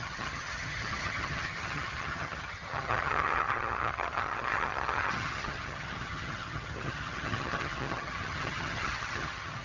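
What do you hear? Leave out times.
Choppy waves breaking and washing up a sandy beach in strong wind, with wind buffeting the microphone.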